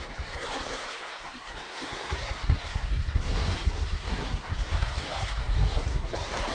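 Wind rumbling on the microphone over small waves lapping at a lake shore.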